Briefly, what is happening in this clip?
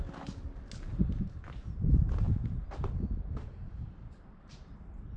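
Footsteps on a snowy, slushy footpath, irregular steps over a strong low rumble on the microphone.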